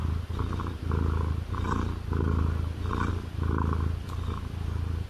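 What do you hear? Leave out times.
Maine Coon cat purring, low and steady, close to a microphone between its paws; the purr swells and fades in regular pulses with each breath in and out.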